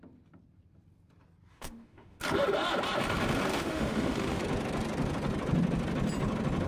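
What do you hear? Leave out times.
A farm tractor's diesel engine being started without its key: a string of sharp clicks as the starter circuit is worked by hand.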